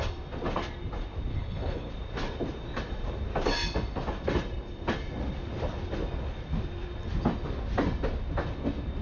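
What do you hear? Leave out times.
Indian Railways passenger train running on the track: a steady rumble of the coaches with an irregular clatter of wheel clicks over the rail joints, as the train comes into Thiruvananthapuram Central.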